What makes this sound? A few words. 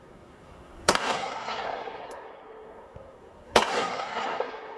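pistol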